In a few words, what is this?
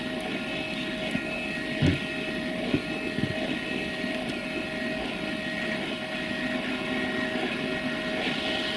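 train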